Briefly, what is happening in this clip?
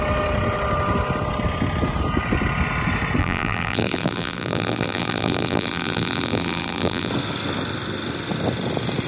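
Compact farm tractor engine running under load as the tractor carries a log on its front-loader forks, with frequent knocks and rattles.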